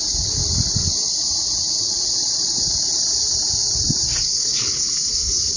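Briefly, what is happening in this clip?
A steady, high-pitched chorus of insects, unbroken throughout, with a faint low rumble underneath.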